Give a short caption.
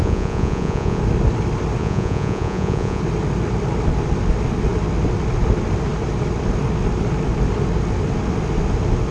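Heat pump outdoor unit running in heating mode, its compressor and condenser fan making a steady low hum and rush while the head pressure slowly builds.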